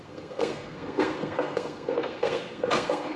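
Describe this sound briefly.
Thin low-voltage thermostat wires being handled and twisted together by fingers: a run of irregular small scratches and clicks.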